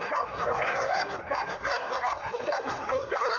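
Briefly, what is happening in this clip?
A crowd of shelter dogs barking excitedly all at once, many short overlapping barks and yelps running together into a continuous din.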